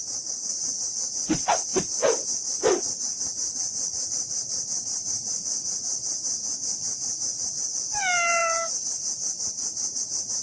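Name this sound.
cicada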